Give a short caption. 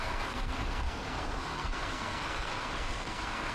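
Steady hiss of traffic on a rain-soaked street.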